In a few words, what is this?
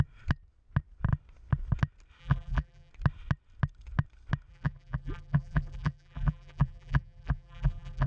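footsteps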